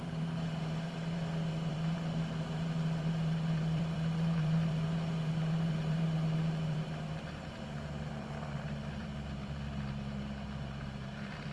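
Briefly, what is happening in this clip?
A single-engine light aircraft's engine and propeller heard from inside the cockpit in flight: a loud, steady drone.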